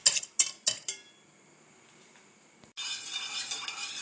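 A spoon clinks five times in quick succession against a steel mixer-grinder jar as a spoonful of soaked raw rice is knocked into it. About three seconds in, a steady scraping begins as the thick cooked rice paste is stirred in a steel pot.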